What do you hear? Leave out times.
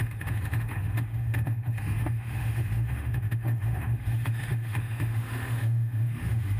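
A 1997 Honda Accord demolition derby car's engine, heard from inside the cabin, running loud and revving up and down again and again.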